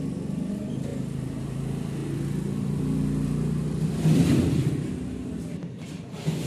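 A motor vehicle engine passing by. Its steady hum grows louder to a peak a little past halfway and then fades, with a few short noises near the end.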